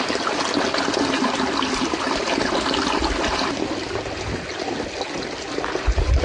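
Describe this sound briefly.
Steady trickle of running water, like a small stream.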